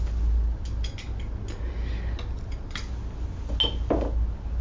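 Light clicks and taps of paintbrushes and a palette being handled, with one sharp ringing clink a little before four seconds in and a duller knock just after it, over a low steady hum.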